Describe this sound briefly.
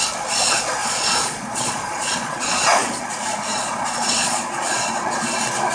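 Soft rustling and rubbing of fabric, clothing and pillows shifting against a body-worn microphone, over steady hiss.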